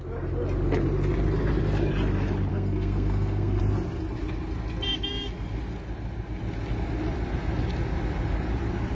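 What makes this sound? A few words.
loader engine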